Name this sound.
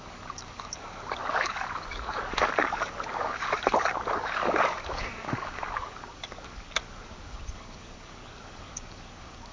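water splashing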